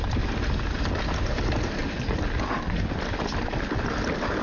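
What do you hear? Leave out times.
Enduro mountain bike riding down a dirt trail: a steady rush of wind over the microphone, tyres rolling over dirt and rock, and the bike rattling, with scattered sharp clicks and knocks.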